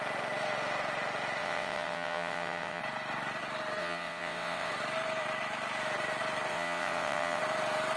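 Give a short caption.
Small petrol engine of a vertical-tine Laplosh cultivator running steadily under load as its tines dig through damp soil.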